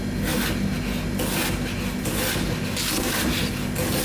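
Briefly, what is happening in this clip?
Kitchen knife slicing garlic cloves on a cutting board.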